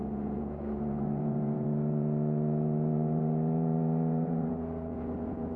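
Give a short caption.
2022 Porsche 718 Cayman GT4 RS's naturally aspirated 4.0-litre flat-six pulling hard on track, its pitch climbing with the revs and dropping sharply at each quick upshift, over and over. Some stretches hold a steadier pitch.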